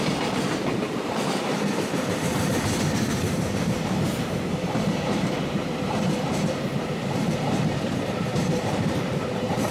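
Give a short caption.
Freight train passing at speed, its wagons' wheels clattering over the rail joints in a long run of repeated clicks.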